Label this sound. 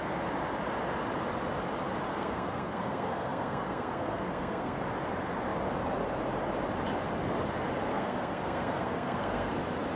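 jet engine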